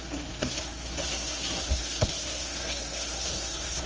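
Kitchen faucet running, its stream splashing over a silicone popsicle mold and into a stainless steel sink; the splashing gets louder about a second in. Two short knocks come around two seconds in.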